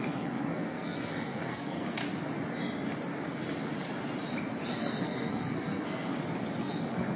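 Rainforest ambience: a steady low rushing noise, with a series of short, high bird calls that sweep downward, about one a second, over a constant thin high tone.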